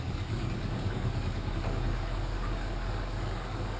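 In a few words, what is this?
washing machine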